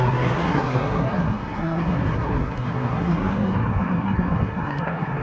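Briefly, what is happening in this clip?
Steady road traffic noise with the low hum of a motor vehicle engine running, its pitch shifting a little.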